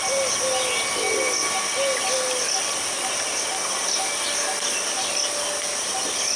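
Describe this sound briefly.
Steady chorus of insects, crickets among them.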